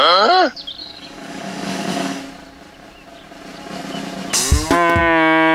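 A cow mooing once, a long steady moo of just over a second near the end. It is opened by a short, loud, wavering cry that bends up and down in pitch.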